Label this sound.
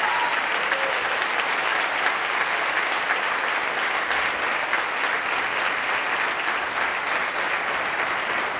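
applause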